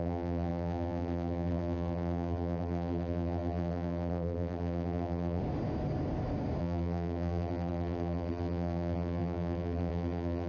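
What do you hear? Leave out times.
Steady rumble of a Blue Angels F/A-18 jet heard from inside the cockpit in flight: engine and airflow noise, unchanging in level.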